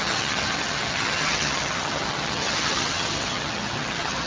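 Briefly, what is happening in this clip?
Steady outdoor ambience: a continuous hiss of wind through leaves, with a high, evenly pulsing insect chirring running throughout.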